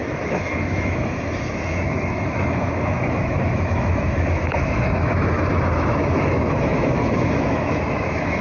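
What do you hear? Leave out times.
Double-stack intermodal freight train's well cars rolling steadily past, steel wheels rumbling and clattering on the rail, with a couple of brief high wheel squeals.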